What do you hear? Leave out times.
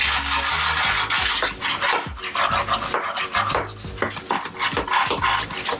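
Hand wire brush scrubbing rust off a corroded seam in a steel van floor, in quick repeated rasping strokes, loosening flakes of rust to prepare the metal for rust treatment.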